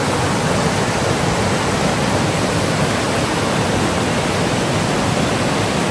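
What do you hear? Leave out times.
Mountain stream cascading over boulders: a loud, steady rush of white water.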